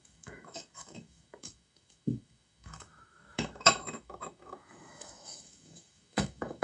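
Sports cards in rigid plastic holders being handled and set into clear plastic display stands: scattered light clicks and taps of plastic on plastic, the sharpest knocks about three and a half seconds in and again about six and a half seconds in.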